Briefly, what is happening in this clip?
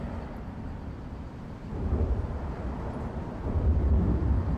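Traffic crossing a busy concrete road bridge, heard from underneath.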